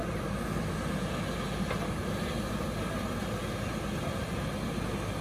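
JCB 3DX backhoe loader's diesel engine running steadily as the backhoe arm swings out, over the rush of the river.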